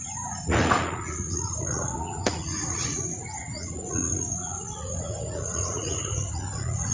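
Birds chirping faintly over a steady high-pitched drone, with a short burst of noise about a second in and a single sharp click about two and a half seconds in.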